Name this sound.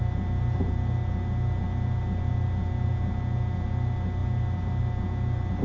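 mains hum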